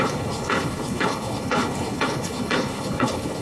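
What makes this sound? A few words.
car suspension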